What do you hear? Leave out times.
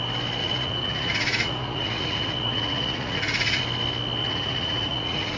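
Backyard summer-night chorus.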